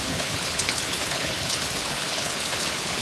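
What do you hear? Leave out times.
Rainstorm: steady rain falling on leaves and surfaces, an even hiss with many scattered individual drop ticks.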